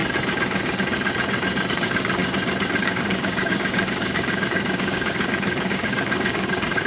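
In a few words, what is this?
tractor engine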